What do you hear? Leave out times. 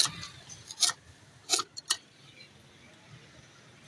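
A hand cleaver chopping sugarcane stalks into bite-size pieces.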